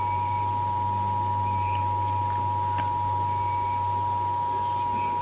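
Emergency Alert System attention signal from a television speaker: the steady two-tone alert (853 Hz and 960 Hz sounded together) held at an even level, announcing a national EAS test. A faint low hum sits underneath.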